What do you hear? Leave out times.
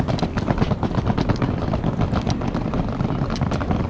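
Wheels of a hard-shell suitcase rolling over block paving: a continuous rattling rumble with rapid clicks as the wheels cross the joints between the pavers.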